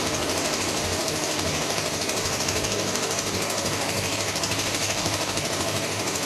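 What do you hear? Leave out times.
Four-stroke single-cylinder diesel engine running steadily on its test rig, with a fast, even beat of firing strokes.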